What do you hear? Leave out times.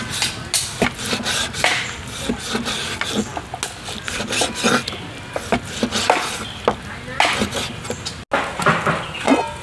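Cleaver chopping raw meat on a wooden cutting board: irregular sharp knocks of the blade into the board, sometimes in quick runs.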